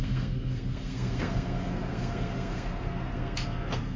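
Carver 43 motor yacht's inboard engines idling with a steady low hum.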